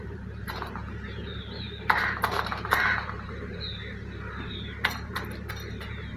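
A peacock's beak tapping and clinking against a steel bowl as it drinks and pecks: a scatter of short metallic clicks, louder around one and a half and two and a half seconds in, with another quick run of taps near the end.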